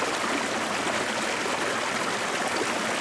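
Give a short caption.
A stream running steadily, a continuous rush of flowing water.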